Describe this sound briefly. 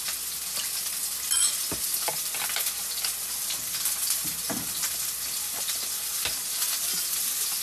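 Chicken thighs frying skin-side down in a nonstick pan, rendering in their own fat, with a steady sizzle. Three sharp clinks from a metal measuring spoon against the ceramic bowl stand out above it.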